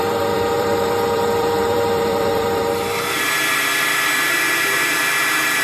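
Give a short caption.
Metal lathe running under power while a WNMG carbide insert turns down a 4140 steel bar, a steady machine whine of several tones mixed with the noise of the cut.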